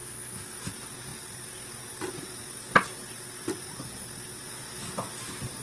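Knife chopping orange pieces on a wooden cutting board: a few separate sharp knocks, the loudest about three seconds in, over a steady faint hiss.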